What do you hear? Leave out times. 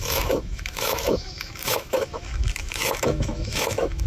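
Kitchen knife shredding cabbage on a wooden cutting board: a steady run of crisp crunching cuts, each ending in a knock of the blade on the board.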